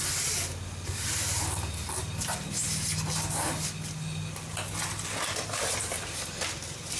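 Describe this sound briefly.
Soft rubbing and rustling of hands smoothing glitter heat-transfer vinyl on ribbon.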